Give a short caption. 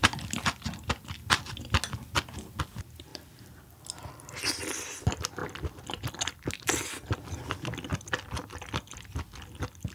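Close-miked wet chewing and lip-smacking of soft seafood, a dense run of small moist clicks and squelches with louder bites now and then.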